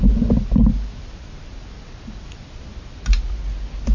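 Light clicks and knocks of hard 3D-printed plastic doll parts being handled: a quick cluster in the first second, then a couple of sharper single clicks near the end.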